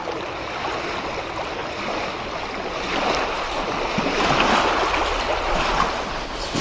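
Small waves from the loch lapping and washing on a shingle shore, swelling a little about halfway through.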